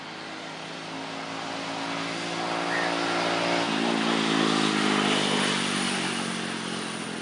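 Engine of a passing motor vehicle, humming louder to a peak about four and a half seconds in and then fading, with a drop in pitch about three and a half seconds in.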